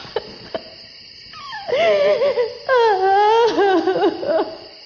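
A young woman wailing and sobbing in long, wavering cries that break and fall in pitch, starting about one and a half seconds in and dying away near the end.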